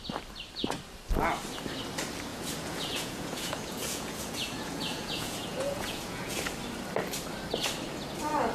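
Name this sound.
bird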